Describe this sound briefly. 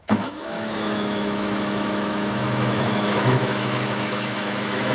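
Dedra 1900 W electric pressure washer: a few light clicks and knocks of handling the spray lance.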